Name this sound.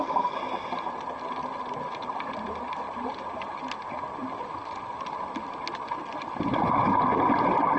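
scuba bubbles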